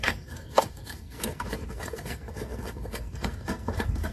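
Socket wrench on a long extension loosening the valve-cover bolts of a straight-six engine, a run of light, irregular metallic clicks.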